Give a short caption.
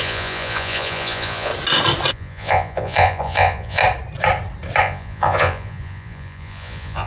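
Chef's knife slicing cucumber on a wooden cutting board: runs of quick, even chops.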